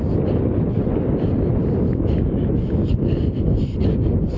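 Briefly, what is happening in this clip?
Wind buffeting the microphone: a steady, loud low rumble throughout.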